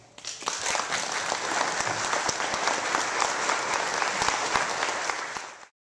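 Audience applause: many hands clapping, beginning about half a second in after a quiet moment, then cut off abruptly near the end.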